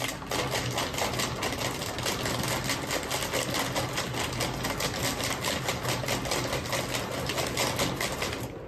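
Honeycomb kraft paper cushioning machine running as expanded paper feeds out of its slot, a rapid, even clicking over a low motor hum. It stops about a second before the end.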